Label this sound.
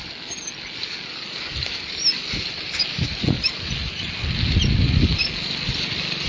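wind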